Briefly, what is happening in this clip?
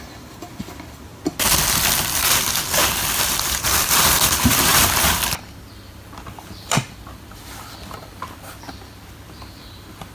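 Packaging being handled: plastic wrap and packing material crinkling and tearing in two long stretches.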